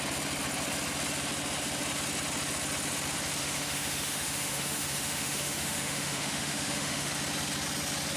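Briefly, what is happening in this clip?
Band sawmill running steadily, its blade cutting through a redwood log: a constant machine drone under the hiss of sawing.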